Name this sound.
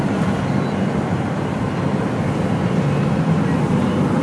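car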